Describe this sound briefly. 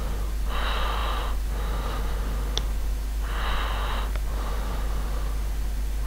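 A person's slow, regular breathing close to the microphone.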